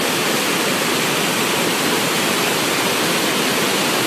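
Mountain creek running high over rocks and logs: a steady, even rush of water.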